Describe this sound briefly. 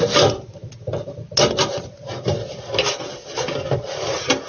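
Handling noise: irregular rubbing and scraping as the camera is moved about and a wooden pull-out shelf is set up.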